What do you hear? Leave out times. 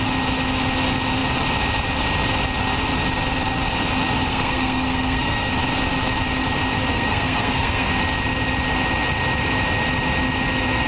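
The Antonov An-225 Mriya's six Progress D-18T turbofans running at takeoff thrust during the takeoff roll. It is a loud, unbroken jet noise with a steady high whine held throughout.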